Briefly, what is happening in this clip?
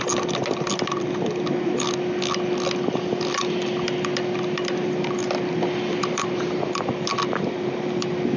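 Small ratchet with a T20 Torx bit clicking in short scattered runs while backing out the screws of a throttle position sensor. Light metallic clinks come from the tool and the loose screws being handled.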